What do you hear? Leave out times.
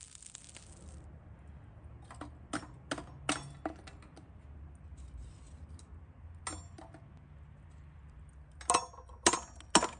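Metal tongs and charcoal clinking and clattering against a metal samovar as glowing coals are loaded into its firebox.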